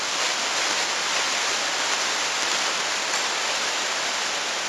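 Steady, even hiss of room background noise in a classroom, with no distinct events.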